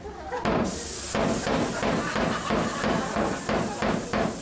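Live percussion: sharp, hard strikes that settle into an even beat of about three a second, over a steady hiss that starts about a second in.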